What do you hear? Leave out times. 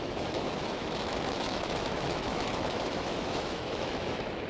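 Rushing air buffeting the camera microphone in tandem paragliding flight.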